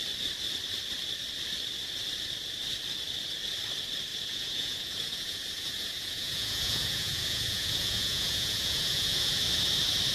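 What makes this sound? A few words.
insects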